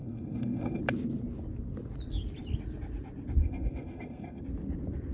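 A dog panting steadily during a walk. A bird chirps briefly about two seconds in.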